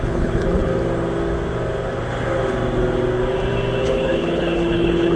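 An engine or motor running steadily, a droning hum that wavers a little in pitch.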